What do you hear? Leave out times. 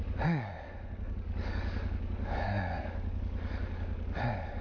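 Yamaha Ténéré 700's parallel-twin engine running at low revs.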